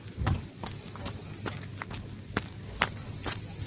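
Footsteps of a hiker walking down a dry dirt trail: faint, short, irregular steps about two or three a second.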